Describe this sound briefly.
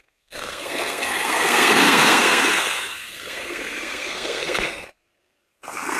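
Small freshwater waves breaking and washing up on a sandy Lake Michigan beach.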